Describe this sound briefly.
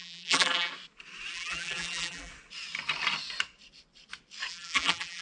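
Small LEGO electric motors whining through plastic Technic gears in short stop-start runs, the first rising in pitch as it spins up, with sharp clicks and clacks of plastic parts as the truck's side arm grips and lifts a LEGO bin.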